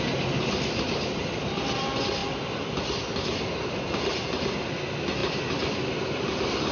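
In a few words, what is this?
train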